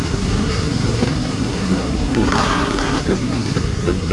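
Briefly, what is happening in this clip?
Several motorcycle engines running together at low speed, with their notes repeatedly rising and falling as riders blip the throttles over a steady low rumble.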